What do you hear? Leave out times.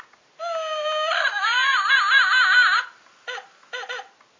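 Pawpalz talking baby-monkey plush toy playing its recorded baby-monkey voice: high-pitched giggling and squealing.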